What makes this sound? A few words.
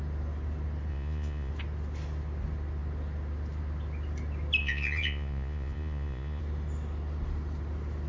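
bulbul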